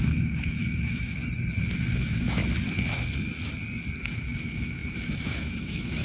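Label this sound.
insects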